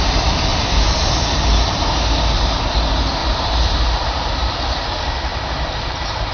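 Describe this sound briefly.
Shinkansen bullet train passing at speed on an elevated concrete viaduct.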